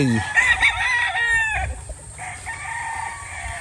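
Gamefowl rooster crowing, one long crow from about half a second in to about two seconds, with fainter rooster calls after.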